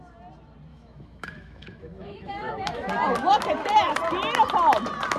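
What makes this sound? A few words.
crowd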